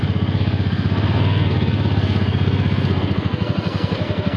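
Single-cylinder 250 cc motorcycle engine idling with an even, rapid low pulse.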